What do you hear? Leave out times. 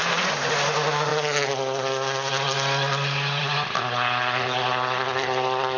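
Renault Clio rally car's engine running loud at a steady pitch as the car passes and drives away.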